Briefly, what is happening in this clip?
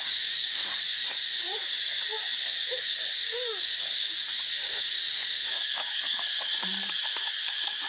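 Steady, loud chorus of insects such as cicadas or crickets, a high buzzing drone that runs unchanged.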